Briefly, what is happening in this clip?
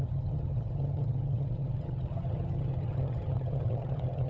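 Cessna 172's piston engine and propeller running steadily at low taxi power, a low engine hum heard from inside the cabin.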